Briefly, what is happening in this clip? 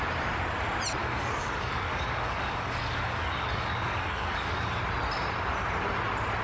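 Icterine warbler singing.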